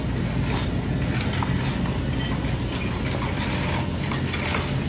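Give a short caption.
Grocery store background: a steady low hum with scattered light clicks and rattles.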